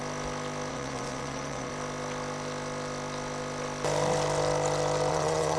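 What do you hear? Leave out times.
An engine idling steadily.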